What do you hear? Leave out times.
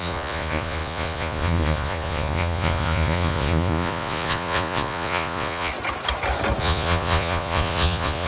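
The single-cylinder diesel engine of a công nông three-wheeled dump truck running, with fast, even firing. It swells and fades in loudness several times as it works.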